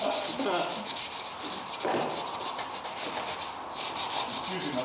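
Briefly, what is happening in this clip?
Primed Land Rover 110 bodywork being rubbed down by hand with abrasive paper, a fast, even run of rasping strokes.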